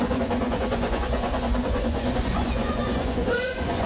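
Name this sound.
steam train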